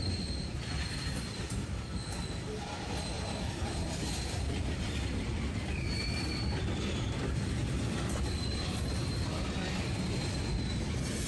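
Loaded ethanol tank cars rolling slowly past in reverse. The wheels rumble steadily on the rail, with short high-pitched wheel squeals that come and go and a few sharp clicks in the second half.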